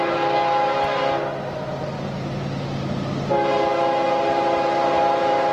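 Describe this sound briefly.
Air horn of a GE ES44DC locomotive leading a CSX auto rack train, blowing the long-long-short-long grade-crossing signal.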